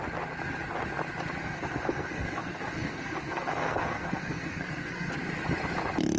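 Steady rush of motorcycle riding noise, engine and wind together. About five and a half seconds in, a motor rickshaw's engine comes in suddenly, loud and close.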